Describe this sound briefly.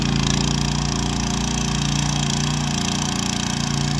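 Ruris 751KS walk-behind tiller (motocultivator) with eight tines, its small engine running steadily under load as the tines churn through the soil.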